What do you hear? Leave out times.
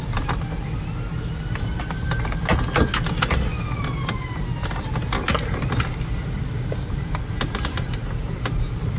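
Scattered clicks and ticks of wires and plastic connectors being handled in a dashboard wiring loom, over a low steady rumble. A siren wails faintly in the distance, rising and falling slowly.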